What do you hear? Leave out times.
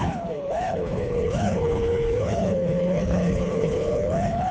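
FPV quadcopter's four iFlight XING 2207 2450kV brushless motors whining, the pitch rising and falling constantly with throttle, with wind noise, heard from the onboard camera.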